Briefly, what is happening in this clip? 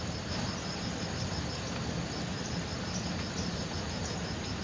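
Insects trilling in dense vegetation: a steady high-pitched drone with a faster pulsing chirp train just below it that comes and goes.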